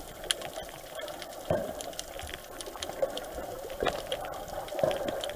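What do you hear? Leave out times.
Underwater ambience heard through a camera's waterproof housing: a steady, muffled water rush with frequent irregular clicks and knocks.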